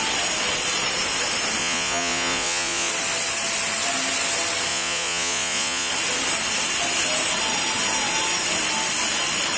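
Electric angle grinder running steadily against a dry wooden branch: a constant harsh grinding hiss with a high, even whine.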